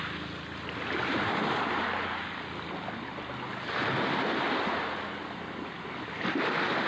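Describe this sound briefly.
Small waves washing in over a pebble beach.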